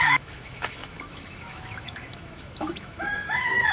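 Domestic chickens clucking: a short, loud call at the start, then a longer run of calls about three seconds in.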